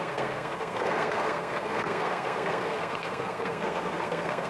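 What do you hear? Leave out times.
Downpour drumming on a car's roof and windows, heard from inside the cabin: a steady, dense patter of drops.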